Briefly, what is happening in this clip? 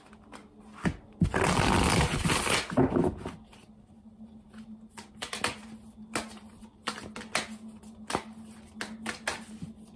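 Deck of oracle cards being shuffled by hand.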